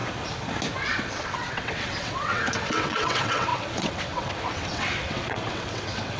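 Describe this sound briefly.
Metal tongs clicking and knocking against an aluminium steamer pot as steamed corn cobs are turned and moved: a scatter of light, irregular taps, some with a short metallic ring. Faint bird chirps are heard between the taps.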